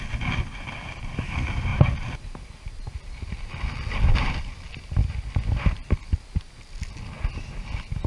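Water splashing and sloshing around a landing net as a fish is let go, with scattered knocks of rod and gear handling close to the microphone. One sharp click about one and a half seconds in is the loudest sound.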